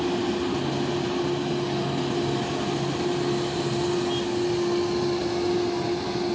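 Grove GMK6300L all-terrain crane's diesel engine running as the crane drives slowly along a road: a steady drone with a constant whine over it.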